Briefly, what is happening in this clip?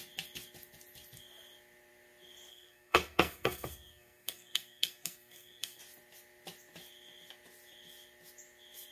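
Brush working watercolour in a plastic pan palette.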